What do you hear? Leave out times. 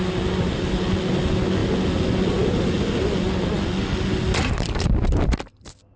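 Homemade multirotor drone's motors and propellers whining steadily, heard from a phone mounted on its frame, with a rush of air over the microphone.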